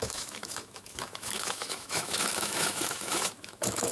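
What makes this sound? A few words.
plastic bag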